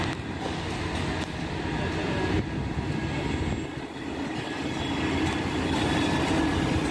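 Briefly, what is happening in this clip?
Hydraulic excavator's diesel engine running steadily under load as it digs and swings its arm, with a few faint knocks.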